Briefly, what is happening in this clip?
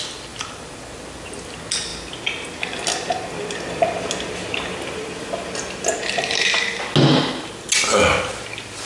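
Close-miked eating sounds from loaded Flamin' Hot Doritos nachos: chewing, wet smacks and mouth clicks scattered throughout.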